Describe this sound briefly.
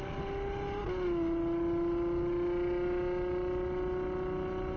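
Ferrari 812 GTS's 6.5-litre naturally aspirated V12 accelerating, heard from the driver's seat.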